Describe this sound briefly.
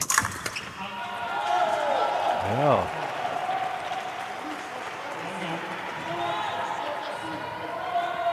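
Épée bout on the piste: scattered shoe squeaks and blade clicks.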